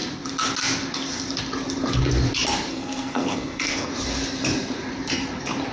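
Wet mukbang eating sounds: lip smacks, chewing and fingers squishing soft fufu in egusi soup, heard as scattered sharp wet clicks and smacks, the loudest right at the start, with a dull low thump a little past one and a half seconds in.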